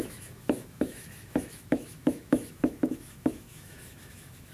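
Someone writing by hand: a quick, irregular run of about ten short tapping strokes of the pen on the writing surface, stopping about three and a half seconds in.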